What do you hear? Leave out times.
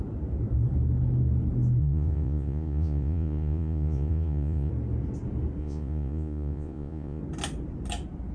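Casablanca Delta II ceiling fan running, its Samsung K55 motor, fitted with new bearings, giving a steady low hum and rumble.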